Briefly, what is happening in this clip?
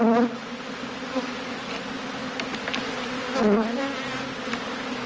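Honey bees buzzing over an open hive, a steady hum of many bees.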